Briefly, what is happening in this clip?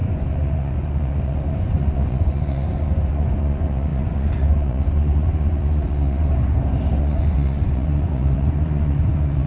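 Steady low engine and road rumble of a moving bus.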